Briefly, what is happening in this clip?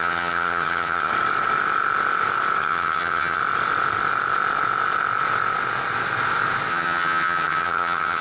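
Mash Cafe Racer 250 motorcycle engine and exhaust running steadily in fifth gear at cruising speed, heard from on board with wind rushing past.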